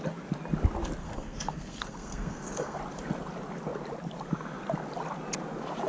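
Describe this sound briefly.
River water sloshing and lapping close to the microphone, with scattered small splashes and clicks.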